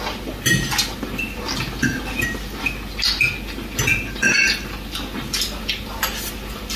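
Forks clinking against plates as several people eat at a table: scattered light clinks every second or so, some with a brief ring.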